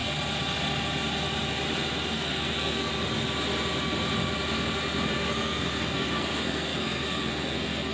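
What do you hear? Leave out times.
Kubota B3200 compact tractor's three-cylinder diesel engine running steadily while its front-mounted snowblower throws slush.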